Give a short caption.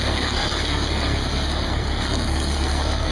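Steady low rumble of a motorboat engine idling close by, with water splashing and lapping.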